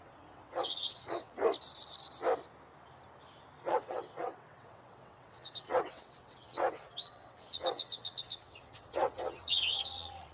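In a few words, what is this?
cattle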